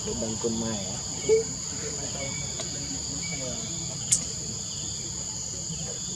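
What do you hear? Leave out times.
Steady high-pitched drone of a forest insect chorus.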